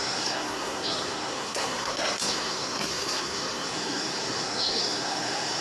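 Panasonic ceiling exhaust fan running steadily, an even airy noise with a faint high whine. A few sharp clicks and a knock come about two to three seconds in.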